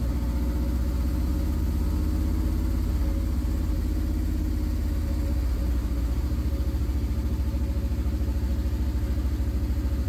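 1975 International dump truck's engine, just converted to Holley Sniper throttle-body fuel injection, running on its own right after starting. It holds a steady high idle that climbs from about 1,500 to 2,400 rpm with the throttle closed.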